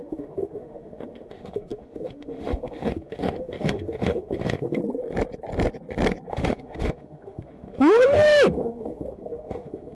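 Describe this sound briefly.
Underwater river sound: muffled water movement with scattered clicks and scrapes against rock.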